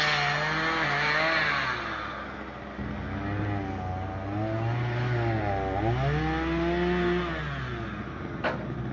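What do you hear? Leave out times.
Hitachi crawler excavator's diesel engine running under hydraulic load while digging, its pitch sagging and recovering again and again as the arm and bucket work.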